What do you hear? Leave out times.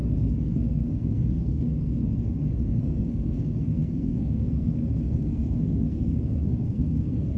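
Boeing 737 jet engines and runway rumble heard from the cabin over the wing during the takeoff roll: a loud, steady, deep rumble.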